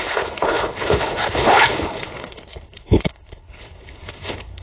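Clear plastic film on a diamond-painting canvas crinkling as the canvas is handled, loudest in the first two seconds, then dying down to faint rustles.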